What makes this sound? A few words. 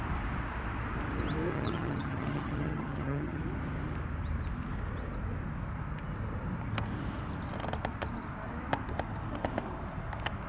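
ambient noise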